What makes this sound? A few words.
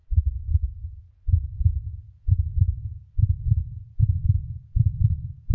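heartbeat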